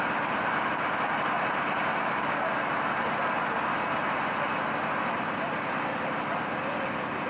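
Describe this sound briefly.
Steady railway-station ambience: indistinct chatter of many voices mixed with a constant hum of distant traffic, with no clear words and no distinct events.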